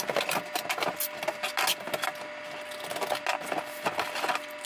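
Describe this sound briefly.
Clear packing tape being pulled off its roll and pressed onto a cardboard box, with the box being handled: a dense run of sharp clicks, rips and knocks.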